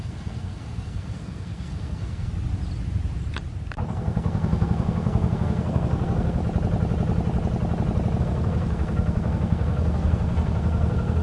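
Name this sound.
engine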